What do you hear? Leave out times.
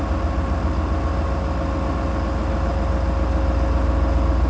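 Tugboat's 450-horsepower engines running at constant speed: a heavy low rumble that swells and eases slowly, with a steady hum above it.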